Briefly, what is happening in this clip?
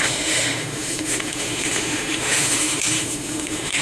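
Light handling of the iPad's paper manual envelope: a few soft paper brushes and a tap, over a faint steady hum.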